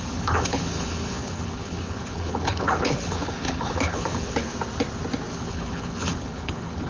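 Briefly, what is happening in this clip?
Scattered light clicks and taps as raw pork butts are handled and set down on a drum smoker's wire cooking grate, over a steady low hum.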